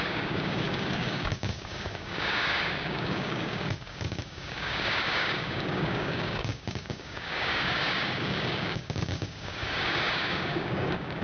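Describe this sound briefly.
Aerial fireworks display: a rapid series of sharp bangs from shells being launched and bursting.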